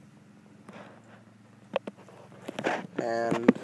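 Mostly quiet, with a few faint clicks, then a short stretch of a person's voice about three seconds in.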